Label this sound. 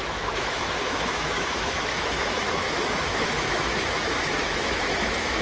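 stream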